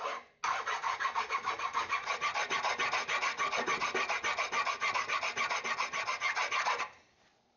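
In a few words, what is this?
file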